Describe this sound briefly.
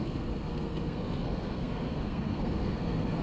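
Wind noise buffeting an action camera's microphone, with a low rolling rumble, while moving along a paved trail.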